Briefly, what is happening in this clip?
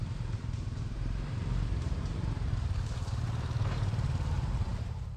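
Motorcycle engine running steadily while riding.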